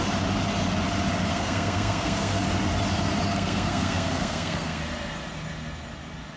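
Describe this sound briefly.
Two coupled Class 221 Super Voyager diesel-electric units passing through the station at speed, with underfloor diesel engine drone and wheel-on-rail noise.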